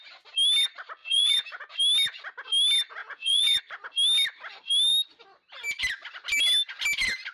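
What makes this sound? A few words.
grey francolin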